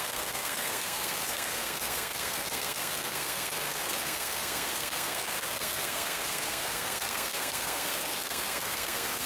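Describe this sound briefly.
Steady rainfall: a dense, even patter of raindrops falling on surfaces.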